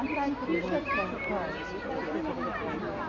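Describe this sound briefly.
Indistinct chatter of several people's voices.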